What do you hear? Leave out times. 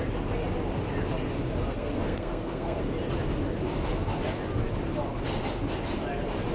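New York City subway E train car running between stations, heard from inside the car: a steady rumble and rail noise with occasional faint clicks.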